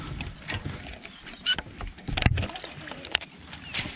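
Scattered knocks and clicks of fishing gear being handled in a boat, the loudest about two and a half seconds in, over a light steady noise.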